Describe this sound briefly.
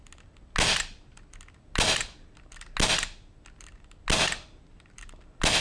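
Five shots from a CO2-powered, non-blowback Smith & Wesson M&P airsoft pistol.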